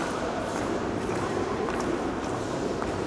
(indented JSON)
{
  "title": "Deutz, Köln, station - historic station hall",
  "date": "2012-03-10 18:00:00",
  "description": "Köln Deutz train station, historic station hall ambience\n(tech note: sony pcm d50, builtin mics 120°)",
  "latitude": "50.94",
  "longitude": "6.97",
  "altitude": "47",
  "timezone": "Europe/Berlin"
}